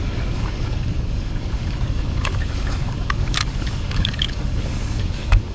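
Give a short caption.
Steady low rumble and wind-and-water hiss on a small fishing boat.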